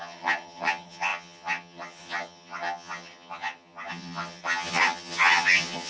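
A flock of Muscovy ducks calling, with short sharp calls about three a second that grow louder and more crowded near the end.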